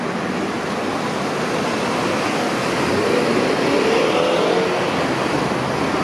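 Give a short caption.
Busy city-square traffic with buses and trolleybuses passing, their motors giving a whine that rises and falls as they pull away and slow.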